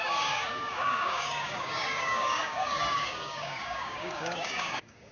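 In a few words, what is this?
crowd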